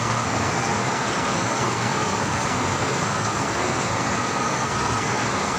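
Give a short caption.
Heavy rain falling steadily, a dense even hiss with no let-up, with thin steady high-pitched tones running through it.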